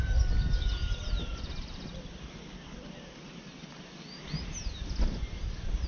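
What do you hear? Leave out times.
Outdoor paddock ambience.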